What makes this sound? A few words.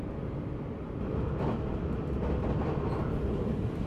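train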